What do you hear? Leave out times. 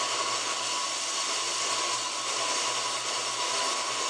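Handheld circular saw running steadily as its blade cuts through steel plate, a continuous high grinding hiss with a steady whine.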